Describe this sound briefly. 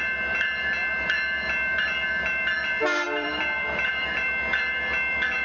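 Level crossing bells ring steadily and rapidly while a Canadian Pacific freight train's cars roll past over the crossing, with a constant rolling rumble underneath.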